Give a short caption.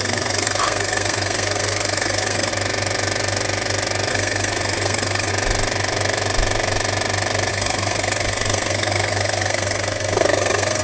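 A steady machine-like drone: a low hum under several held tones.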